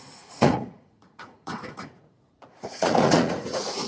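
Handling noises on a metal coop roof: a sharp knock about half a second in, a few light clicks, then a longer rushing scrape from about three seconds in.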